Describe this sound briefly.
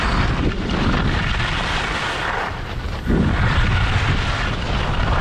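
Wind rushing and rumbling over the microphone of a camera carried by a downhill skier, with skis hissing and scraping on groomed snow.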